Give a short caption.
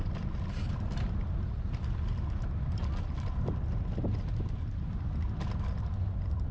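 Steady low rumble of wind and riding noise from a bicycle rolling along a paved path, with scattered clicks and rattles.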